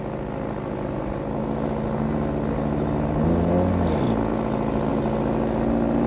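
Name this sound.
race car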